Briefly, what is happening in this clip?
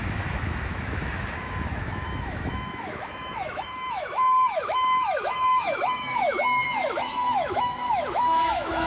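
Fire apparatus sirens, several at once.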